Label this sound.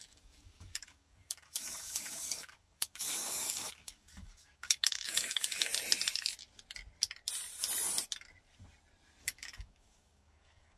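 spray can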